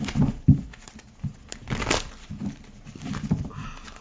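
A tarot deck shuffled by hand: cards rustling and slapping against each other in uneven spurts, with a few soft knocks.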